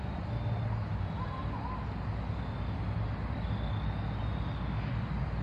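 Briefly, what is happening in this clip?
Norfolk Southern diesel freight locomotive running as the train pulls slowly out, a steady low engine rumble.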